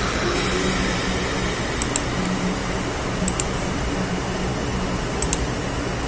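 Three pairs of sharp clicks, a second or two apart, over a faint steady hiss.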